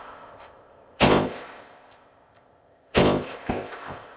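M16 rifle (5.56 mm) firing on a covered outdoor range: a short burst about a second in, then two more close together around three seconds in. Each report trails off in a long echo.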